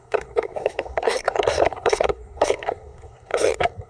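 A ratchet with a deep socket on a long extension is worked inside a shotgun's buttstock to tighten the stock-bolt nut. It makes about ten irregular scraping, clicking strokes of varying length.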